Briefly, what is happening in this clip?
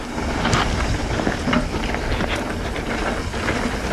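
Mountain bike riding fast down dirt singletrack: a continuous rumble of tyres on packed dirt and wind, with scattered clicks and rattles from the bike over bumps.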